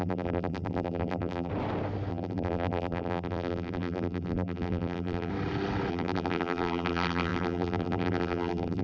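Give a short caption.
Cessna Caravan skydiving plane's single turboprop engine and propeller running as it taxis: a steady rush with a low hum.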